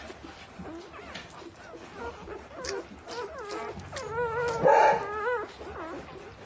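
Two-day-old golden retriever puppies nursing: high, wavering squeaks and whimpers over a patter of small suckling clicks, with one louder cry about four and a half seconds in.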